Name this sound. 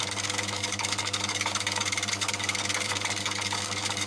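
lathe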